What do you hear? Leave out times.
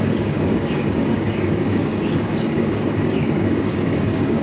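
Fish frying in hot oil in a pan: a steady sizzle with scattered small crackles.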